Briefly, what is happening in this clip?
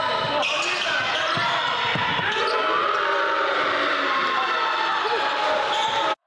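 Live indoor basketball game sound: a basketball dribbled on a hardwood gym floor, sneakers squeaking, and players and spectators shouting in the echoing gym.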